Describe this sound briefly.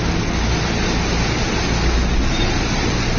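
Steady noise of heavy rain and wind, with a low steady hum underneath.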